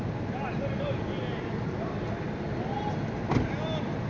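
Steady low rumbling city street noise with faint voices in the distance and one sharp knock about three and a half seconds in.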